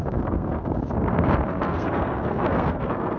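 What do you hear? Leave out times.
Wind buffeting a handheld phone's microphone: a loud, steady rumble.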